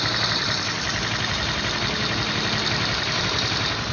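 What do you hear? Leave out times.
A rebuilt Honda Chaly 50cc single-cylinder four-stroke engine running on a stand.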